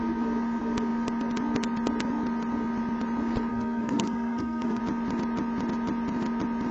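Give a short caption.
Steady electrical hum made of several fixed pitches.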